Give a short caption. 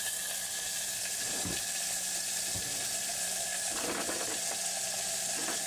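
Beef cubes searing in hot vegetable oil in a 1.5-litre Hawkins aluminium pressure cooker pot, sizzling steadily.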